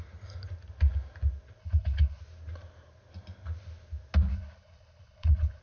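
Computer keyboard keys pressed in scattered clicks while text is being edited, with a few louder key strikes in the second half.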